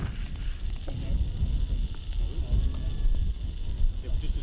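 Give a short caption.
Strong wind buffeting the microphone: a loud, low rumble that runs throughout.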